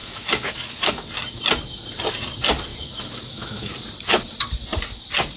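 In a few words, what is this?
pole striking nest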